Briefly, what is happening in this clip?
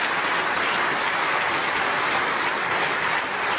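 A large studio audience applauding steadily, a dense even patter of many hands clapping.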